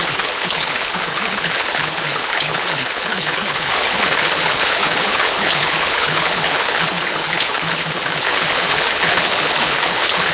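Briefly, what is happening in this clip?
Steady rain falling on a hard surface, with scattered sharper drop ticks. It is used as a masking track over subliminal affirmations.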